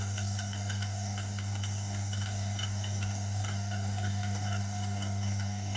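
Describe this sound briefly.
Homemade Farnsworth-Hirsch-Meeks fusor running at power: a steady, loud electrical hum with a higher buzz, a fast, even crackle and a hiss over it.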